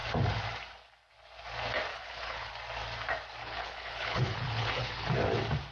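A spatula scraping and knocking against a frying pan, several separate clicks, over the faint steady hiss of fish simmering in vinegar broth.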